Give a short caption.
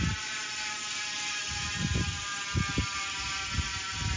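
Profile Elite rear hub freewheeling with the wheel spun in a repair stand: a loud, steady ratchet buzz whose pitch slowly falls as the wheel slows.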